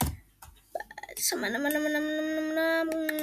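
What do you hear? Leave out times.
Computer keyboard and mouse clicks tapping now and then.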